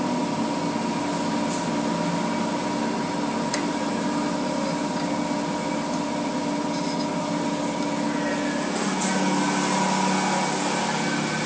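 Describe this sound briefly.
Automatic tunnel car wash machinery running, heard through a viewing window: a steady hum of motors and pumps under water spray.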